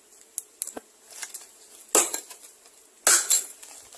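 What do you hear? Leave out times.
Machete blade chopping into a dead tree trunk.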